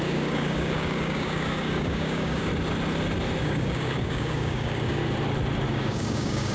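Motorbike engine running at a steady cruising speed, its pitch holding even, with road noise underneath.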